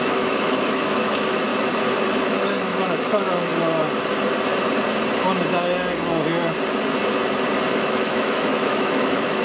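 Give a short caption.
Bandsaw running steadily while its blade crosscuts a wooden 2x4 into blocks.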